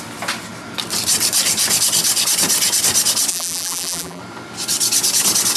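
Strip of abrasive cloth being pulled back and forth around the steel shaft of a small go-kart engine, shoeshine-style, scrubbing the rust off the shaft. It makes an even rasping at roughly six or seven strokes a second, in two runs with a brief pause just before the end.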